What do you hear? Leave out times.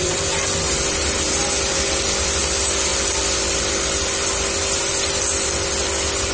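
Chopped onions and green chillies sizzling in oil in a nonstick frying pan, a steady high hiss.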